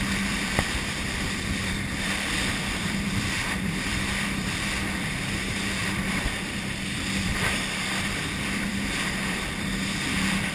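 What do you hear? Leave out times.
Cabin motorboat running at speed: a steady engine drone under the rush of wind and of water spraying along the hull.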